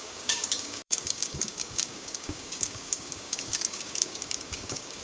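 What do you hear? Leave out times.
Mustard seeds and dried red chilies frying in hot coconut oil in a kadai, with small irregular crackles and pops over a faint sizzle.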